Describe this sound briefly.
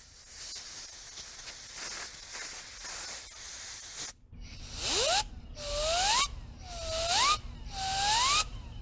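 A compressed-air blow gun hisses in long blasts through a small CPU cooler fan.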